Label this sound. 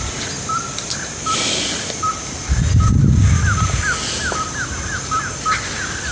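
bird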